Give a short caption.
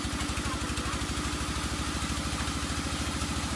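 Engine-driven band sawmill running and cutting through a teak log: a steady engine drone underneath.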